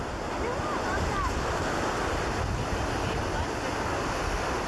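Ocean surf washing on the beach, with wind buffeting the microphone as a steady low rumble. A few faint high gliding calls sound briefly about a second in.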